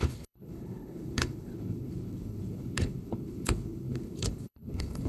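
Soft slime being pressed and kneaded by fingers in a plastic tub, giving scattered sharp little pops as air pockets burst under the fingers: the 'super good pops' of a soft slime.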